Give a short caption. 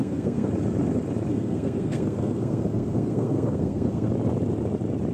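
Boat engine running steadily, a loud even drone.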